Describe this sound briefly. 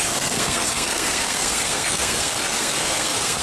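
Steady rain falling, an even hiss with no pauses.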